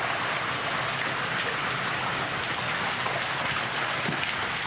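Water rushing out of a trout stocking truck's tank and down a metal release chute, with live trout washing along in it: a steady, loud splashing rush.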